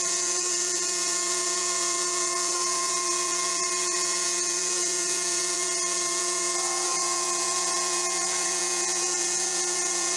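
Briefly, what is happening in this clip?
Spindle of a homemade CNC milling machine running with a steady high whine as a 4 mm HSS end mill cuts contours into a metal plate.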